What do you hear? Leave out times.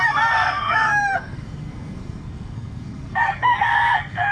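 Roosters crowing.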